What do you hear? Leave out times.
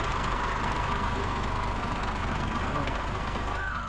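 A large coach bus driving away with its engine running.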